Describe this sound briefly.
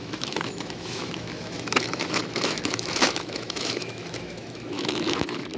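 Large plastic bag of potato chips crinkling and rustling in the hand, in irregular bunches, as it is picked up and set into a shopping cart.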